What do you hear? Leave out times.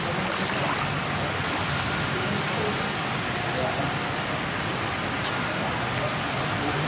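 A steady hiss of outdoor background noise with faint voices in the background.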